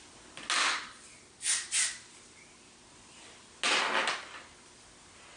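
Aerosol hairspray sprayed onto teased hair in four short hissing bursts, the first and last the longest and loudest.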